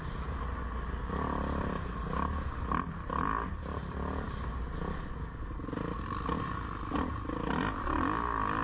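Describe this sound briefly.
2011 Kawasaki KX450F dirt bike's single-cylinder four-stroke engine running hard under race load, revs rising and falling. Frequent knocks and clatter come from the bike over rough ground.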